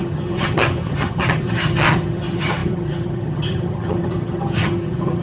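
A few faint, scattered clicks and knocks of household handling over a steady electrical hum.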